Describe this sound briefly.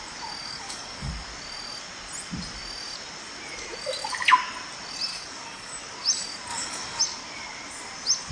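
Outdoor ambience of birds calling and insects chirping.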